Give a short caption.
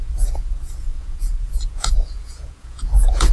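Computer mouse clicks: a handful of short, sharp clicks spaced irregularly.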